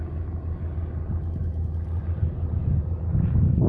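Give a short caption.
The magniX eCaravan, a Cessna 208B Grand Caravan retrofitted with a 750-horsepower all-electric motor, flies by overhead just after takeoff.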